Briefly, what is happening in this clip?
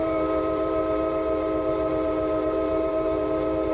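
Rumble of an EMD GP-series diesel locomotive's engine and wheels from inside the cab as it runs along the track.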